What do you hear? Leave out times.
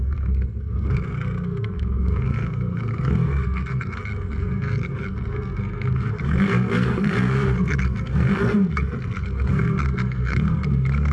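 Racing UTV's engine running hard, revs rising and falling through the gears and turns, with rattles and knocks from the chassis over rough trail, heard from inside the cab.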